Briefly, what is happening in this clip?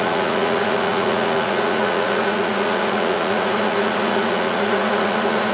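Electric motor of a table-saw tenon cutter running unloaded.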